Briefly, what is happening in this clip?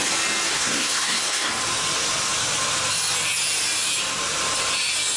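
Angle grinder grinding the steel frame of a stripped bus body: a loud, steady, harsh grinding noise of the disc on metal.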